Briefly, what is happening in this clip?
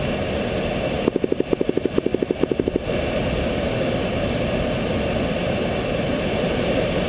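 Engine and propeller of a single-engine light aircraft droning steadily, heard from inside the cockpit during the climb after takeoff.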